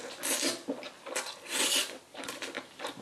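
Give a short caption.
A person eating jjajang ramyeon noodles close to the microphone.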